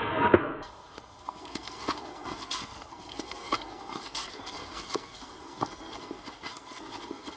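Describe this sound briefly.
Paper cut-outs being handled, folded and crumpled by hand: a dense run of small crackles and rustles. The sound changes abruptly a few times.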